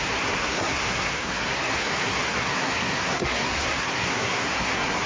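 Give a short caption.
Steady rushing outdoor background noise, with a few short, sharp clicks and knocks of camping gear being handled at a motorcycle's soft saddlebags.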